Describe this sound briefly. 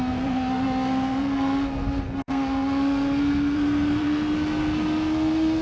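Legend race car's Yamaha four-cylinder motorcycle engine, heard from inside the cockpit, running at part throttle under caution.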